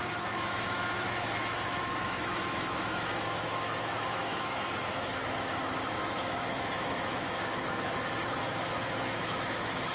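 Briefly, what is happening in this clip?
Diesel-electric freight locomotives running: a steady, loud engine drone with several held high tones over it.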